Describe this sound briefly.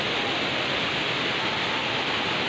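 Steady rush of falling and tumbling water from a waterfall and the rocky stream below it.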